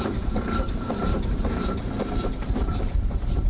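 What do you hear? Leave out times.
Steam road roller driving past towing a living van: the engine chuffing in a steady, even beat over a heavy rumble of iron rolls and iron-tyred wheels on the road.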